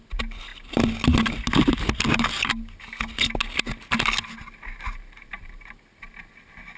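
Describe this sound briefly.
European badgers nosing, pawing and rubbing against a ground-level action camera. The result is irregular bouts of knocking, scraping and fur brushing on the housing and microphone.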